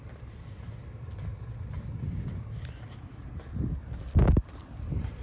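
Steady low outdoor rumble on a handheld phone's microphone, with a single loud, brief thump about four seconds in.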